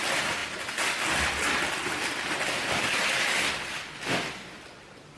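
Gift wrapping rustling and crackling as a parcel is unwrapped by hand. It is loudest about three seconds in and dies down near the end.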